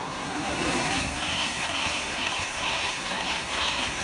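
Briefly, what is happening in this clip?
Intercity passenger trains passing at speed.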